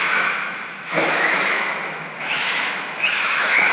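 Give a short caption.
Radio-controlled stadium truck running laps on a dirt track: a steady high motor whine and tyre noise rising and falling with the throttle, broken by several sharp thumps and knocks.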